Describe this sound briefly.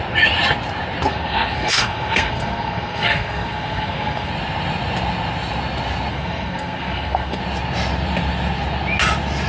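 A man doing six-pump burpees on a concrete patio: irregular short sharp sounds of hands and shoes on the concrete and hard breaths over a steady background hum.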